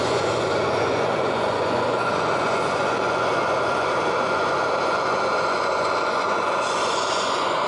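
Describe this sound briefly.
RC model truck's engine sound module playing a diesel truck engine running steadily.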